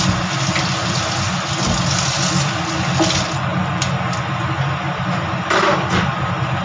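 Sweet and sour sauce simmering and bubbling in a frying pan on a gas burner, over a steady low kitchen hum. About five and a half seconds in there is a brief louder burst.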